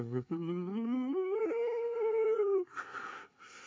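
A loud, long howl that starts low, rises in pitch over about a second, then holds steady before breaking off near three seconds in.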